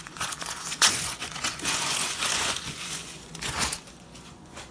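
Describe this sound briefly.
A taped cardboard shipping box being cut and torn open with crackling, rustling noise.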